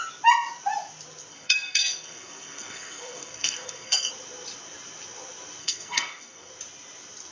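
A few short, high yelps, each falling in pitch, then scattered light clinks and taps of dishes.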